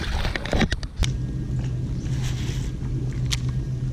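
A bass splashing at the surface for about a second. After a cut, an electric trolling motor hums steadily, with a single click near the middle.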